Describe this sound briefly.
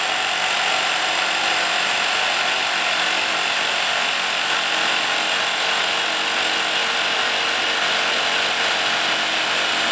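Two hydraulic rock drills on a twin-boom drill rig drilling 1.8 m blast holes into a rock face, making a steady, dense drilling noise.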